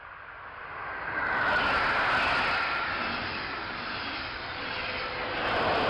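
Regional passenger train of double-deck coaches passing close at speed: the rush of wheels on rails and air swells to a peak about two seconds in, with a whine that drops in pitch as it goes by, then swells again near the end.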